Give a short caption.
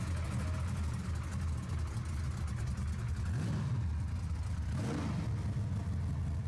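Oldsmobile Cutlass drag car's engine idling with a low rumble, blipped with about seven short revs.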